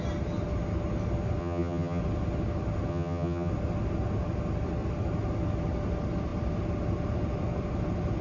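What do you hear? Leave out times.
Inside a Nova Bus LFS city bus under way: steady engine and road rumble with a constant high hum running through it.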